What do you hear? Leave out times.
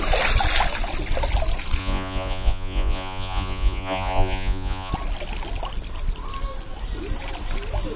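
Pond water sloshing and splashing as a man wades and gropes with his hands under the surface.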